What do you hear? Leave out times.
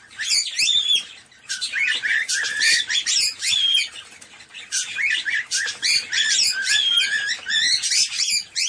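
Cockatiel chattering and whistling: long runs of rapid, short chirps and squawks, broken by brief pauses.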